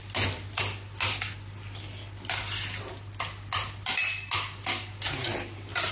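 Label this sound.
stirring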